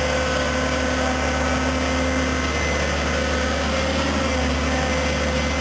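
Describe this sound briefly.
Fiat Hitachi EX165 tracked excavator's diesel engine running steadily while the machine works, with a constant whine over the engine note.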